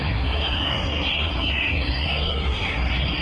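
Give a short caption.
Many birds chirping and chattering without a break, over a low steady rumble.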